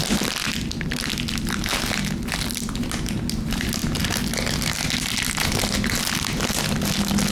Sound effects > Objects / House appliances
Opening a USB cable wrapped in plastic Own recording, Zoom H1n recorder
bag, computer-packaging, opening, opening-plastic, packaging, plastic, rustle, rustling, usb, usb-cable